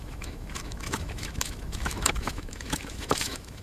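A series of light, irregular clicks and soft rustles from small metal carburettor parts being handled by gloved hands.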